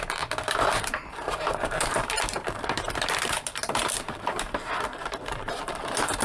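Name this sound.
plastic packaging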